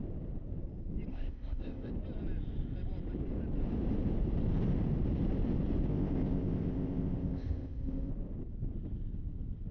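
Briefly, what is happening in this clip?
Wind buffeting the camera microphone during a tandem paraglider flight: a loud, low rumble that swells and fades in gusts.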